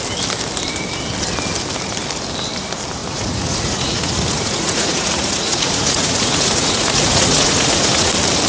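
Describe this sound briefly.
Dry leaves rustling with a soft crackle.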